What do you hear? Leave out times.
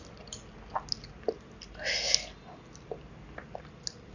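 Spaghetti being eaten close to the microphone: noodles chewed and slurped in about eight short, louder bursts, between light clicks of a fork and spoon against the plate.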